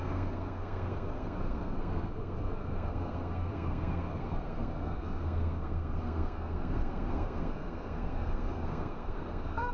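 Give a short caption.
Can-Am Spyder three-wheeled motorcycle riding at road speed: engine running steadily under a loud rush of wind over the microphone, the low engine note stepping up and down a few times.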